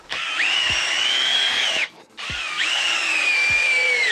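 Milwaukee M12 Fuel Gen 2 hammer drill in drill mode, high speed, driving 3½-inch deck screws into wood. Two screws go in one after the other: each is a whine of about a second and a half that jumps up at the start and then slowly sinks in pitch, with a short pause between.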